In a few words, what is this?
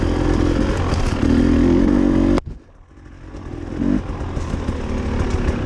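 dirt bike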